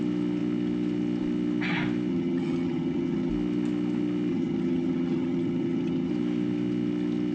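Steady electrical mains hum, with a faint short noise about one and a half seconds in and another near the end.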